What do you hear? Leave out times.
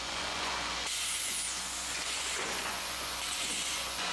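Automated pneumatic assembly machine running.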